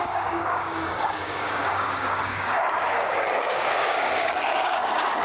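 Blue Angels jets in a four-plane diamond formation making a loud rushing jet roar. The roar swells about two and a half seconds in as the formation passes close overhead.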